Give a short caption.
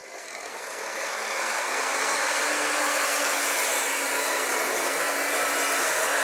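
Evolution R255SMS sliding mitre saw cutting a composite board with its multi-material blade.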